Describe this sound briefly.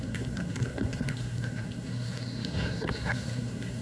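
Calico cat eating wet food from a tin: soft wet chewing and clicks.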